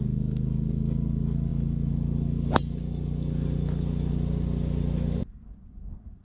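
A steady, even motor hum, with the sharp click of a golf driver striking a ball off the tee about two and a half seconds in. The hum cuts off suddenly about five seconds in.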